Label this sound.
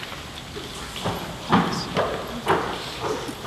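footsteps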